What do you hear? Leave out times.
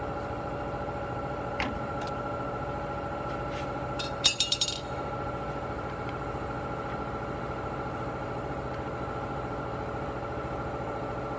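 Steady machine hum with a high whine on top, from a running paper cupcake-cup forming machine.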